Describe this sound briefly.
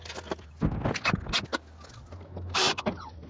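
Hand-work noises of wiring an outdoor power point.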